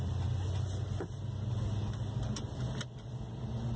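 Hyundai Creta heard from inside the cabin while driving: a steady low engine hum over tyre and road noise, with a few sharp clicks or rattles about a second in and again near three seconds.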